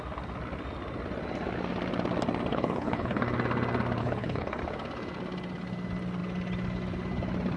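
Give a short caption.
Federal Police helicopter flying past, its rotor and engine making a steady drone.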